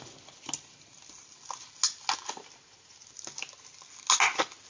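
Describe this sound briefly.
Silicone mold being flexed and peeled off a cured resin snowflake candle holder: irregular sharp clicks and snaps with soft rubbery rustling between.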